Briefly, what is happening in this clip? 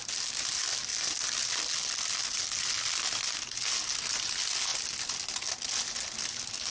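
Small plastic bags of diamond-painting drills crinkling continuously as they are handled, with many small crackles.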